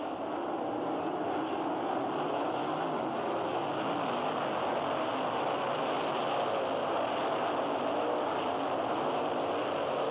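A pack of non-winged dirt-track sprint cars racing past, their V8 engines running together in a loud, steady, unbroken din.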